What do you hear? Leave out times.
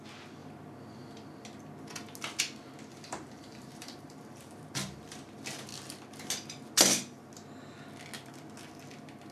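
Scattered clicks, crackles and knocks of a cured epoxy resin panel being pried and peeled out of its mold and handled.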